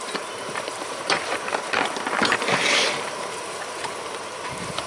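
Sharp handling clicks, three within about a second, followed by a short rustle and a couple of faint ticks, as the just-cleared AR-15 and shooting gear are handled.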